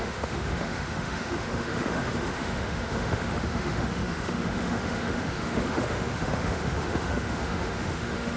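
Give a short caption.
Tow boat's engine running steadily at speed with a low hum, mixed with heavy wind buffeting the microphone and the hiss of the churning wake.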